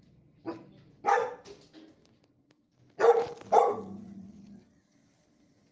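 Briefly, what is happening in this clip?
Dog barking.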